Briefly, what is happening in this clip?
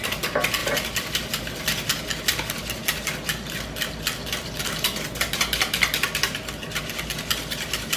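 Wire whisk beating a liquid in a bowl.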